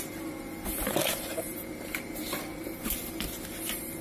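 Cardboard phone box being handled and set aside on a bedsheet: a thump about a second in, a softer knock at the start, and a few light taps and rustles after.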